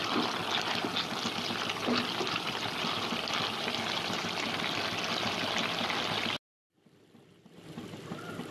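Chicken and cabbage cooking in a nonstick frying pan, bubbling and sizzling, with a spatula scraping and clicking against the pan as it is stirred. The sound cuts off abruptly about six and a half seconds in and returns fainter.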